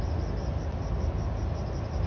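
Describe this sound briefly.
Insects chirring steadily in a continuous high-pitched trill.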